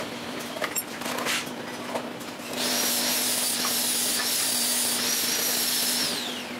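A small electric power tool motor runs with a steady high whine and hiss for about three and a half seconds, then winds down with a falling pitch. A few faint clicks come before it.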